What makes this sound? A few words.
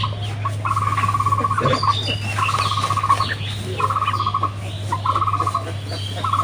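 animal call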